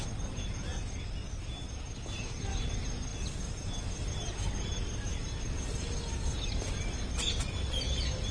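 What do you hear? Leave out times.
Outdoor ambience: a steady low rumble with scattered bird chirps and calls and a thin, steady high tone.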